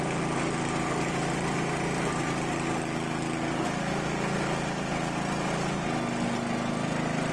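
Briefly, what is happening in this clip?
Ariens Sno-Thro snowblower's 5-horsepower Tecumseh Snow King engine running steadily as the machine works through snow.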